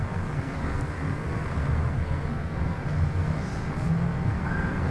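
Steady low rumble of outdoor urban background noise, with a short faint high tone near the end.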